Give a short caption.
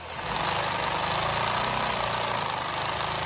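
LEGO VR4 vacuum engine running on suction from a vacuum cleaner: a steady rushing noise with an even mechanical hum from the pistons and crank. Its speed and loudness dip and rise several times.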